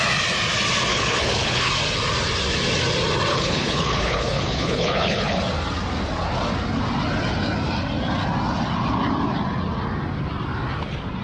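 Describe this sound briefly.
Two ship-launched missiles, one after the other, each a loud, steady rushing roar of the rocket motor with a sweeping whoosh that rises and falls in pitch as the missile climbs away.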